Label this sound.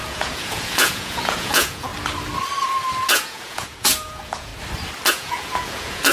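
air rifle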